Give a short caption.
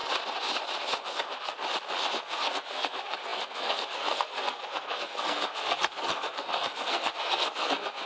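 Nashik dhol troupe playing: a large group of big double-headed barrel drums beaten with sticks in a loud, fast, unbroken rhythm of sharp strokes.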